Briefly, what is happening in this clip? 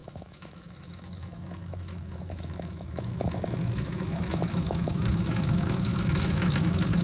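Water running and splashing into a stainless steel sink from a wall-mounted kitchen mixing faucet whose body has cracked from freezing and is leaking.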